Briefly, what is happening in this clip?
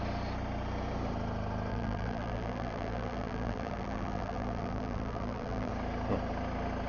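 BMW R 1250 GS Adventure's flat-twin engine running steadily as the bike rolls slowly along at walking-to-jogging pace.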